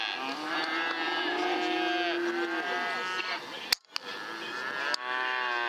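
Cattle lowing, several long overlapping moos one after another. About three and a half seconds in there is a single sharp click and a very brief gap in the sound.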